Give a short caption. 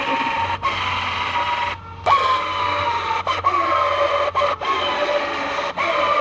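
Belt sander grinding into the sheet metal of a car's rear body panel to cut through its spot welds, its whine sagging in pitch each time it is pressed into the metal.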